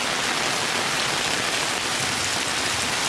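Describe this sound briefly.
Heavy rain falling steadily: an even, dense hiss of downpour with no let-up.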